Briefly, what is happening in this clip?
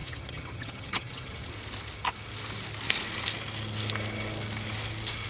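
Young African elephant browsing in dense bush: leaves rustle and twigs crackle and snap as its trunk pulls at the branches. A few sharper snaps stand out.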